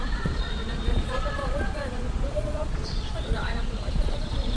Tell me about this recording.
soundmap nrw: social ambiences/ listen to the people in & outdoor topographic field recordings